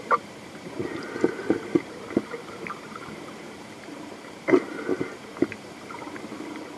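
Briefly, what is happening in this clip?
Muffled underwater sound through a submerged camera.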